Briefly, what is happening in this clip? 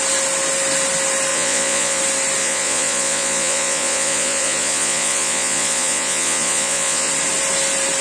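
Electric air pump running steadily while inflating an inflatable boat: an even, loud rushing hiss with a constant whine.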